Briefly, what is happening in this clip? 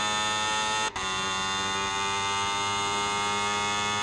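Onboard sound of a single-seater racing car's engine under full throttle.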